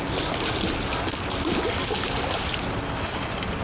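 Spinning reel clicking rapidly as a brown trout is played on the line.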